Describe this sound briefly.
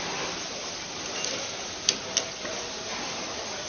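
Replica Otto-Langen atmospheric free-piston gas engine running. It gives a steady mechanical clatter.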